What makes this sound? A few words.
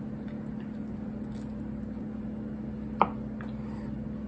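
knife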